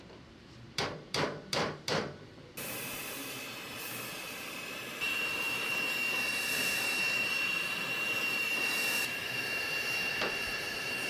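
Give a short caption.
Clusters of hammer blows ringing on a rusted, perforated steel ammunition-rack panel as it is straightened.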